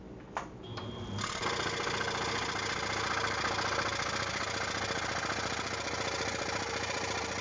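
Scroll saw switched on about one and a half seconds in, then running steadily with its blade reciprocating rapidly as the wood is fed straight into it.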